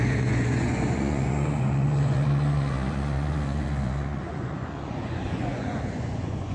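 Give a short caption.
Highway traffic.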